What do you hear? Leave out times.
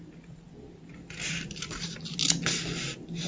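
Origami paper rustling and crinkling as it is folded and creased by hand, in a few short spells.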